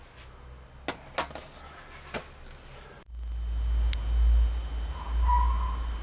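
A few soft clicks, then a low rumble that starts suddenly about three seconds in and carries on, with one sharp click soon after and a faint high tone coming in near the end.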